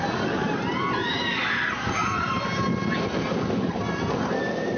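Steady rushing wind noise on the microphone of a chair-swing ride in full swing. Shrill voices of riders call out with rising and falling pitch about a second in.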